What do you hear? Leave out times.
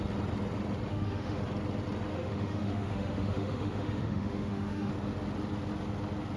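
Oleo-Mac ride-on lawn tractor's engine running steadily as the tractor drives.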